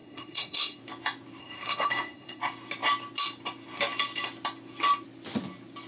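Pliers clicking and clinking against a nut and the aluminium flood light housing as the inside nut is loosened, a series of sharp separate metal clicks with the loudest about three seconds in, over a faint steady low hum.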